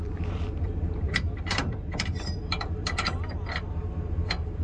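An uneven run of sharp metal clicks and clinks, some ringing briefly, lasting about three seconds, over the steady low hum of an engine running.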